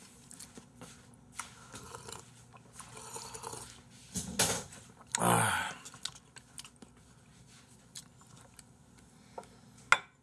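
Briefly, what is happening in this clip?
Tableware handling: scattered small clicks and knocks of a plastic cup and dishes on a desk.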